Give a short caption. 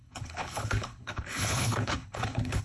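Sliding paper trimmer cutting a strip of cardstock.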